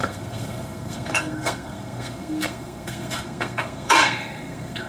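Metal parts being handled and fitted at the oil pump end of a 5.3 L V8 engine block: scattered light clicks and taps, and one louder, ringing metal clank about four seconds in.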